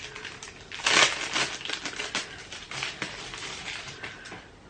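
Plastic packaging crinkling and crackling as it is handled and opened to take out eye pencils, loudest about a second in and dying down near the end.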